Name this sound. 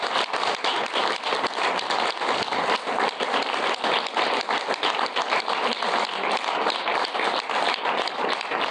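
applause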